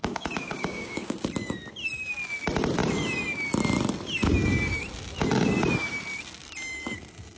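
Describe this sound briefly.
Fireworks: aerial shells bursting with loud bangs and bursts of rapid crackling.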